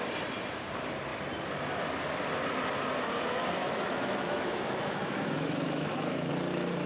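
Volvo FH truck's diesel engine pulling a tipper semi-trailer past at low speed. It grows louder near the end as the truck passes closest, then drops off suddenly. A faint high whine rises and fades midway.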